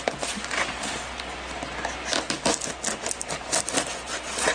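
Folding pocketknife blade scraping and slicing along packing tape on a cardboard box, with the box being handled: a run of short, irregular scrapes and rubs.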